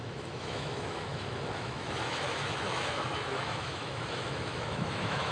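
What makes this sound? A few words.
jet engine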